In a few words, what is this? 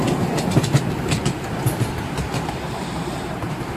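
train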